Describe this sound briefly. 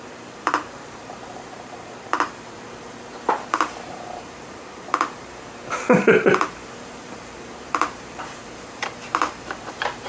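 NE555 'raindrop' circuit kit blipping through a small speaker.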